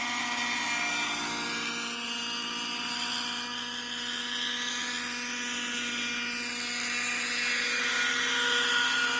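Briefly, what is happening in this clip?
Thunder Tiger Raptor 50 nitro RC helicopter in flight: a steady, high engine and rotor whine whose tone sweeps up and down as the helicopter moves back and forth.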